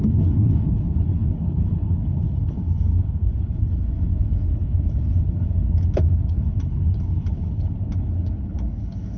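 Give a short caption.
Car cabin road noise while driving: a steady low rumble of tyres and engine.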